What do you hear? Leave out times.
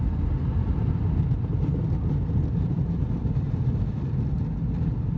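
Steady low rumble in the cabin of an Airbus A319 rolling along the ground after landing: engine noise and wheels on the tarmac, with no sudden events.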